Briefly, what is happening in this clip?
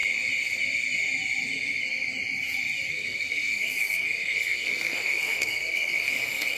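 Night insect chorus of crickets, a steady high trilling with rapid pulses.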